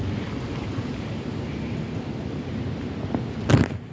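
Wind buffeting the phone's microphone: a steady low rumble, with a brief loud bump near the end.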